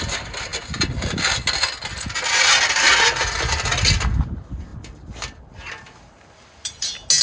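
Rubbing and scraping full of small clicks, lasting about four and a half seconds, then a few scattered clicks and a sharp knock near the end.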